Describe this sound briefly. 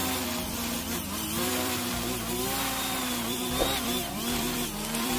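45 cc two-stroke brush cutter running with a nylon line head, cutting through thick grass. The engine pitch sags and recovers over and over as the spinning line takes the load of the grass.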